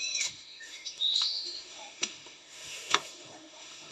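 Small birds chirping in short gliding calls, with footsteps knocking on wooden decking about once a second, the loudest knock near the middle.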